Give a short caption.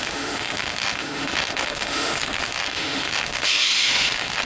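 POSSIBLE PBLE-1290 CO2 laser engraving machine etching glass: a dense, irregular crackle of rapid ticks as the head scans over the glass, over a steady low hum.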